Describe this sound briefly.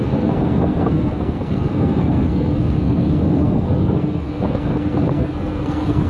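Strong, steady wind rumble on the microphone of a camera on a bicycle riding at speed, with road and traffic noise underneath.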